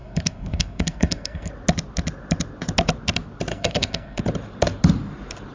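Typing on a computer keyboard: a run of irregular, quick keystrokes, with one louder key strike about four and a half seconds in.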